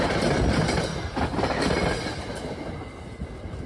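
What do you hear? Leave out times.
NJ Transit commuter train rolling past close by.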